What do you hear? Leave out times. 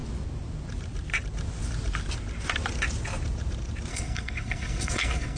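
A steady low rumble with a few sharp clicks and knocks.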